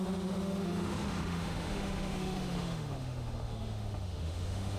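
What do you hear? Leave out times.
Quadcopter drone's electric motors and propellers running with a steady, high-pitched buzz.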